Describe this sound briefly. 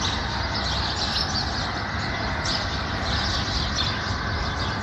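Many birds chirping and calling at once, unseen in the fog, over a steady low background noise.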